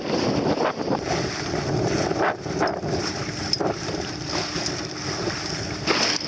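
Wind buffeting the microphone and water rushing and splashing along the hull of a small sailing dinghy under way in choppy water, with a few short slaps of water against the bow.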